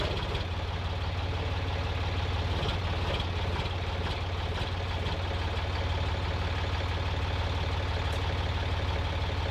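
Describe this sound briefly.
Truck engine idling steadily.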